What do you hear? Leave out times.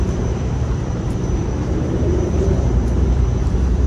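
Steady low rumble of outdoor vehicle noise.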